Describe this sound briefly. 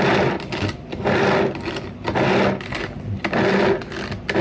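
Tupperware Speedy Chopper pull-cord food chopper being pulled again and again, its blades spinning and rattling through carrots in the bowl.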